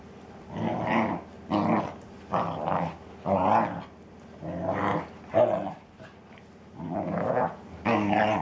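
Basset hounds play-fighting, growling and grumbling in about eight short bouts, each about half a second long, with a pause of a second or so near the middle.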